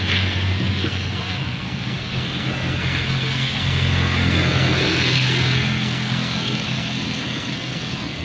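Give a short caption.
Motor traffic passing on a road.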